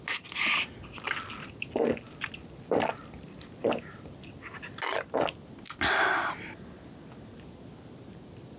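A straw poked into a small strawberry-milk carton, then sips through the straw and a few separate gulps as the drink is swallowed, about a second apart, ending with a short hiss of breath or slurp.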